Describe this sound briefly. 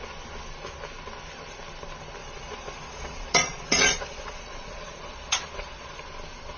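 Steel spoon and rice-cooker lid clinking and scraping against a steel bowl.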